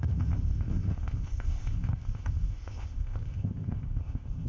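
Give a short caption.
Wind buffeting the microphone of a camera on a mountain bike descending a dirt trail, a loud, steady low rumble, with frequent small knocks and rattles from the bike over rough ground.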